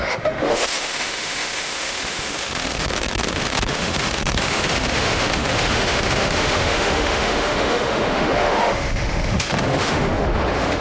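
Aerotech G64 White Lightning model rocket motor igniting with a sudden burst about half a second in. A loud, steady rushing hiss of the motor burn and the airflow over the onboard camera follows, with several sharp crackles near the end.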